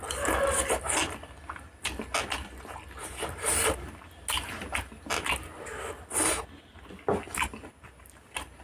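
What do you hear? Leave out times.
Close-miked eating of rice and pork curry by hand: wet chewing and lip-smacking with many sharp mouth clicks at an uneven pace.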